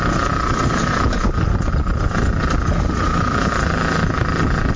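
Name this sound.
dune buggy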